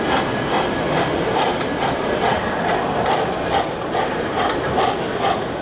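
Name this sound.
model steam locomotive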